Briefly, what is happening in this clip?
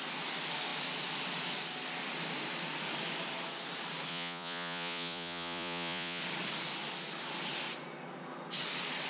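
Atom X20 HVLP spray gun hissing steadily as it lays down a pearl midcoat, the trigger held in long passes.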